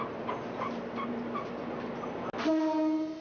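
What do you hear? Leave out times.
Train running, heard from the front of the car, with repeated rail-joint clicks.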